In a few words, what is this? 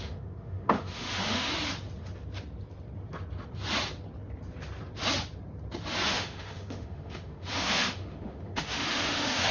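broom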